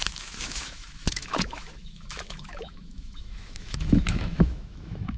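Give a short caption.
Bare feet sloshing through shallow water at a pond bank, with splashes and drips as a shot bullfrog is lifted out of the water.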